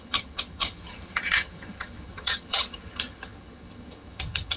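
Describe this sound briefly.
Irregular small clicks and metallic taps from hand tools and metal parts being handled on the trench rammer's foot and bellows-boot assembly.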